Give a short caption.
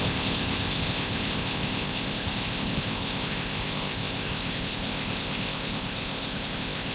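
Steady rush of water from a rocky stream cascading over small falls.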